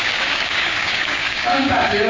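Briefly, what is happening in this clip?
Theatre audience applauding and cheering, heard on an amateur audience tape.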